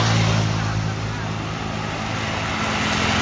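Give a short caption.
Road traffic passing close.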